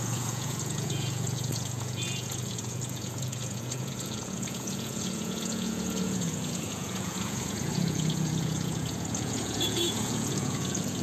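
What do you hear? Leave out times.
Chicken lollipops deep-frying in a kadai of hot oil.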